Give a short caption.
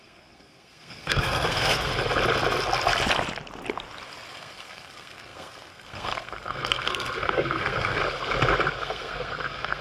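Sea waves surging up a beach and washing over rocks: a faint hiss.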